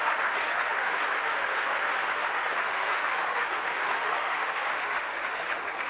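Crowd applauding, the clapping thinning out and dying down near the end.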